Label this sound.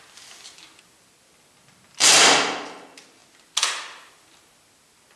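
paintball marker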